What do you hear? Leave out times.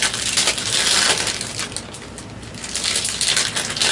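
Foil-wrapped trading card packs crinkling as they are handled, in irregular clusters of crackle with short lulls.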